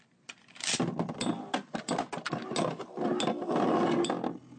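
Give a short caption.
Two Hasbro Beyblade Metal Masters tops, Hyper Orso and Grand Cetus, spinning in a plastic stadium: a steady whirr with rapid sharp clicks as their metal wheels clash and scrape.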